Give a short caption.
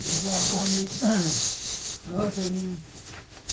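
A man speaking.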